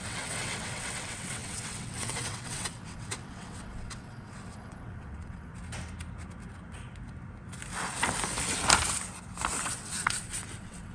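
A paper instruction sheet rustling and crinkling as it is handled and refolded. The crinkling is loudest in a stretch of sharp crackles about seven and a half to ten and a half seconds in.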